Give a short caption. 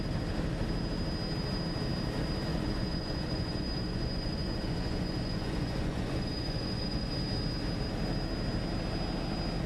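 Helicopter engine and rotor noise heard from inside the cabin in flight: a steady low rumble with a constant high-pitched whine over it.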